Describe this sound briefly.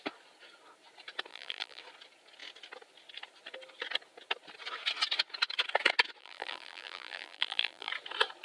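Scattered plastic clicks and taps.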